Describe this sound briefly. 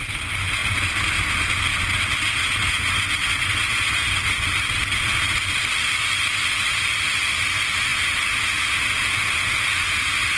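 Loud, steady rush of airflow over a helmet-camera microphone during a BASE jump freefall.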